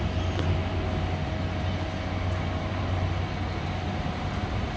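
Steady low rumble of a distant vehicle engine, with a faint constant hum over it and a single click about half a second in.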